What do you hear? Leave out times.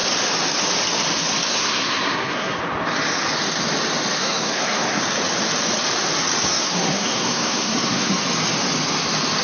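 Lionel model trains running on three-rail steel track: a steady noise of metal wheels rolling and electric motors running.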